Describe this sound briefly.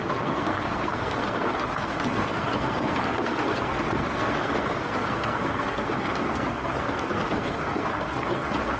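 Steady rain, an even hiss with a few faint ticks scattered through it.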